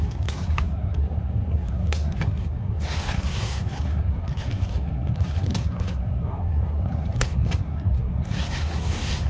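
Thin plastic shopping bag, packed with potting mix, crinkling and tearing as holes are poked through it. There are a few sharp clicks and two longer rustling tears, about two and a half and eight and a half seconds in.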